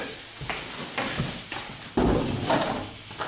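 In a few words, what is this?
door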